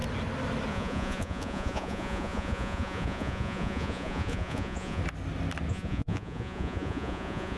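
A car engine running steadily at idle, a low even rumble. The sound cuts out for an instant about six and a half seconds in.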